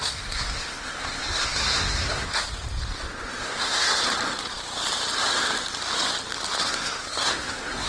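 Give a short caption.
Feet and legs pushing through dense undergrowth on a steep slope: continuous leaf rustling with irregular crunches and twig crackles at each step.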